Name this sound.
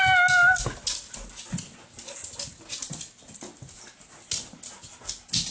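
dog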